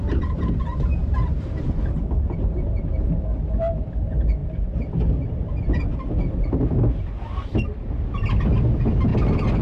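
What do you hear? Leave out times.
Mack Rides log flume boat being carried up a mechanical lift: a continuous clattering rumble made of many small clicks, with a steady hum running under it.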